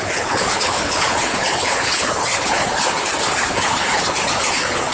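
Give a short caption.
Powerloom weaving: a loud, steady, rapid mechanical clatter of the loom's working parts that runs on without a break.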